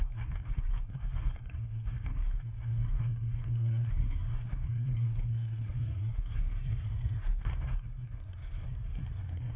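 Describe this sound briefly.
Motorcycle running at a steady road speed while being ridden, the sound mostly low-pitched and holding at an even level throughout.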